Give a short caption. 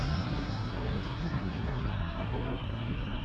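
Loud, steady rush of wind buffeting the microphone as the camera drops quickly through the air.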